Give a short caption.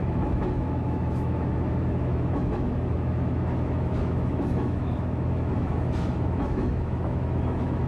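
Kumagawa Railway KT-500 diesel railcar running along the line, heard from inside the car: a steady diesel drone with scattered clicks of the wheels over rail joints.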